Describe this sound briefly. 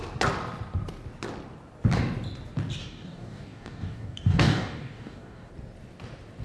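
Squash ball struck by rackets and hitting the court walls during a rally: a string of sharp cracks.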